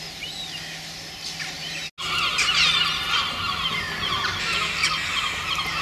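Gulls calling: a few scattered calls over a faint steady hum. After a cut about two seconds in, a louder, dense chorus of many overlapping calls.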